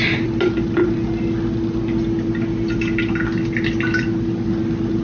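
Two sharp plastic clicks as breast pump collection cups are unclipped, then breast milk poured from a pump cup into a plastic baby bottle, heard as faint drips and trickling, over a steady low hum.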